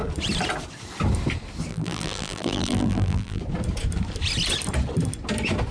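Spinning reel being wound under load, its gears and line roller working in uneven bursts as a hooked fish is reeled in on a bent rod, over a low rumble.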